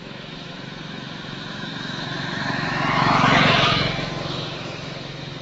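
A motor vehicle passing by on the road: it grows louder over a few seconds, is loudest a little past the middle, then fades away as it goes.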